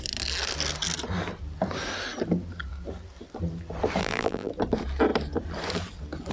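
Hands working a self-adhesive LED strip onto the inner edge of a car door: rustling and scratchy peeling noises from the strip and its backing liner, in several short patches, with a few light clicks near the end.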